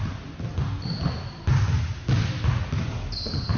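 Basketball bouncing and being handled on a hardwood gym floor, several dull knocks, with sneakers squeaking briefly on the court about half a second in and again near the end.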